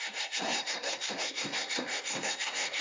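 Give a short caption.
Hacksaw blade in a hand-held blade handle cutting through a metal stopper bracket on a scooter frame, sawn with continuous rapid back-and-forth strokes, each stroke a harsh metal-on-metal rasp.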